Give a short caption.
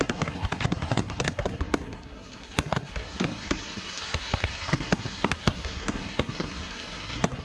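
Dense fireworks barrage: aerial shells bursting and ground fountains firing in rapid succession, a continuous crackle of bangs.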